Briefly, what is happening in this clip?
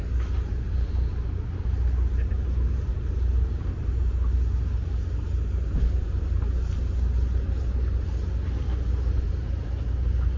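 A steady low rumble of harbor background noise, with no clear single event.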